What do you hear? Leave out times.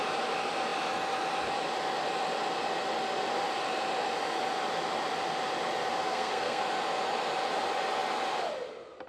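Hand-held hair dryer running steadily, a loud rush of air with a steady motor whine, its nozzle pressed into a coiled bundle of damp cloth.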